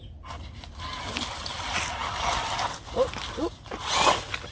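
Electric RC buggy's motor whirring as its tyres spin and scrabble in loose sand and dry leaves, the wheels slipping for lack of grip, with a louder surge near the end.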